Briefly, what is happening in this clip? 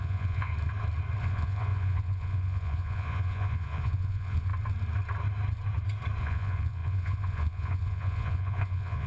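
Low, steady rumble of a 1994 Ford Bronco driving slowly off-road, heard from a camera under the chassis.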